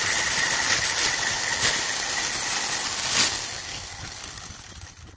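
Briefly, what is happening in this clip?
Handheld electric jigsaw running, its blade cutting a curve through a wooden board.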